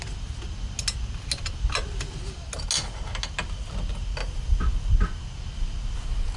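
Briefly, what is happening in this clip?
Scattered light metallic clicks and clinks of a wrench and small engine parts being handled while the carburetor elbow is refitted.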